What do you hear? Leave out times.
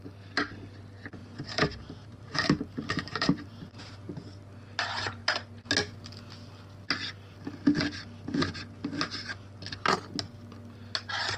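Chef's knife chopping carrot and potato on a wooden cutting board: sharp, irregular knocks of the blade on the board.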